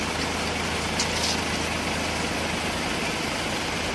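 Fire engine's diesel engine running steadily while driving its pump to feed the connected hoses, with a brief hiss about a second in.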